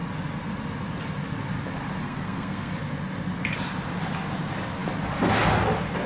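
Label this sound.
engine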